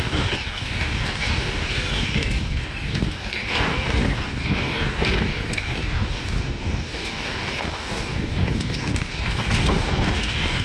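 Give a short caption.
Wind buffeting the microphone during a fast mountain-bike descent on a dirt trail, with tyre rumble and frequent clatters and knocks from the bike over bumps.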